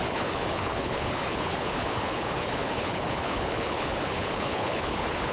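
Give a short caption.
A swollen, muddy river in flood rushing steadily.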